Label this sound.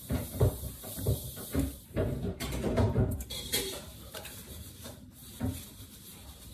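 mortar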